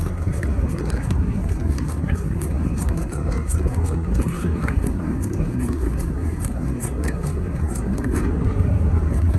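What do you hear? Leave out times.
Maine Coon cat lapping water from a plastic tub: a quick, continuous run of small wet tongue clicks.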